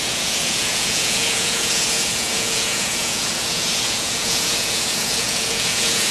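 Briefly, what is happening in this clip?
Electric model train running around its track: a steady rushing whir of its motor and wheels on the rails, with a faint hum that comes and goes.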